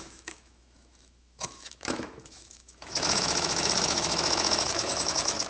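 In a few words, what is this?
sewing machine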